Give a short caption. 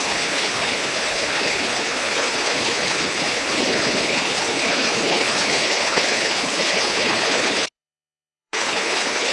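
Whitewater rushing steadily through a river hole, a continuous roar of churning water.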